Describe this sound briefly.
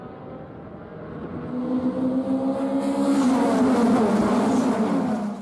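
A pack of vintage under-2.5-litre sedan race cars accelerating hard past in a group, many engines revving together with rising pitch.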